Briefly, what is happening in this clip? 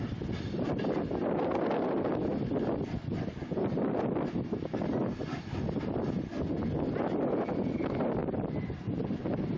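Wind buffeting the microphone in irregular gusts, with a departing steam-hauled train running beneath it as it moves away.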